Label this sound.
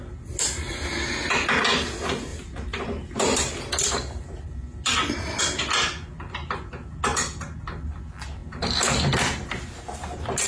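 cordless drill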